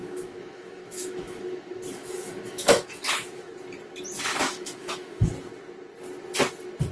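Scattered clicks, knocks and rustles of small objects being handled and rummaged through, loudest about two and a half seconds in, with a low thump a little later, over a steady low hum.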